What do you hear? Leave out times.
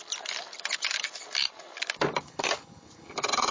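Plywood panels and tools being handled on a workbench: irregular knocks, taps and scrapes, with a few brief squeaks.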